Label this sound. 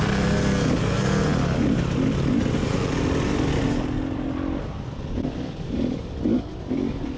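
dirt bike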